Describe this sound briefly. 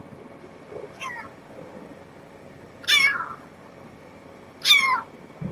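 A young kitten mewing.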